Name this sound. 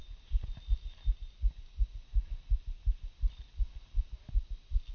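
heartbeat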